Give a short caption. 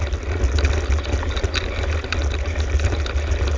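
Mountain bike rolling fast down a dirt forest trail: a continuous rush of tyre and trail noise with frame rattle and occasional sharper knocks over bumps, over a heavy low rumble of wind on the microphone.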